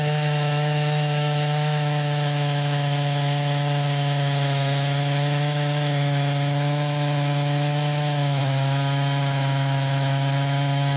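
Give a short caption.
Husqvarna two-stroke chainsaw running at full throttle, its chain cutting through a thick upright log round.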